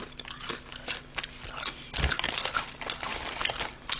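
Crisp crunching of Honey Butter Chip potato chips being bitten and chewed: irregular sharp cracks, a few a second, growing louder and closer together from about two seconds in.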